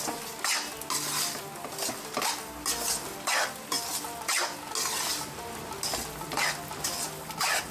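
Spatula scraping round a metal kadhai, stirring atta roasting in ghee with coconut and melon seeds, about one scrape a second over a steady sizzle of the frying flour.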